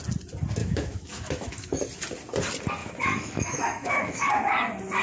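A playful black-and-white dog giving a run of short, high whines and yips, starting about halfway through, with scattered scuffs and knocks of movement before that.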